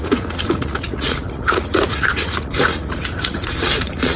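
Close-up eating sounds: chewing and biting into a chicken drumstick, heard as a string of short irregular wet clicks, with a hissy slurp of noodles near the end.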